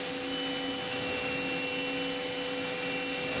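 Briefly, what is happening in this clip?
Okuma MB-5000HII horizontal machining center with its spindle running and a small cutter milling a metal block.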